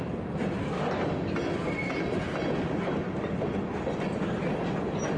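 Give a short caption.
Freight train's tank cars and covered hopper cars rolling past close by, a steady loud rumble with the steel wheels clicking over the rail joints.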